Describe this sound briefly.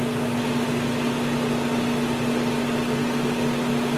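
Over-the-range microwave oven running with a steady, unchanging hum.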